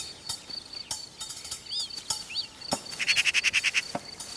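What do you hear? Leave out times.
Cricket trilling steadily in a high, finely pulsing tone.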